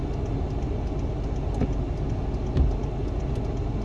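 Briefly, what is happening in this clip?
Inside a 2001 Suzuki Swift with a 1.3-litre four-cylinder, the car rumbles over snow-covered road.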